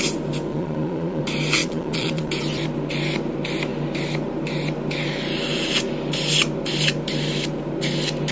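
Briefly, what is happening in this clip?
Hydrofacial machine running: a steady pump hum under the hiss of the handpiece's suction as it is drawn over the skin, vacuuming while it infuses a glycolic and salicylic solution. The hiss breaks off briefly many times.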